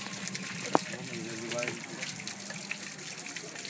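Water running and splashing through a hand-built bamboo water pump, a steady noise with one sharp click about a second in.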